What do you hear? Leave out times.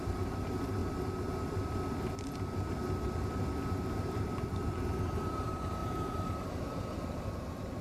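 Steady vehicle driving noise heard from a moving vehicle: engine and road rumble, with a thin, steady high-pitched whine over it.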